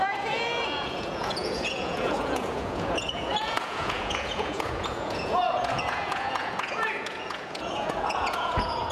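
Badminton doubles rally on an indoor court: rackets striking the shuttlecock in quick exchanges, with sport shoes squeaking sharply on the wooden hall floor, all ringing in a large hall.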